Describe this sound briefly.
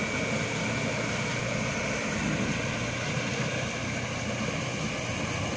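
Steady rushing of a river's flowing water, swollen by a day of rain, with a faint steady high tone above it.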